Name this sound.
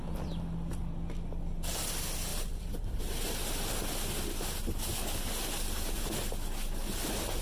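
plastic bags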